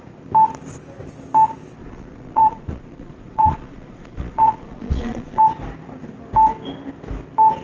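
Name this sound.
timer beep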